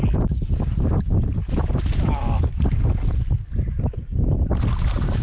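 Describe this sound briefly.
Wind buffeting the microphone with a steady low rumble.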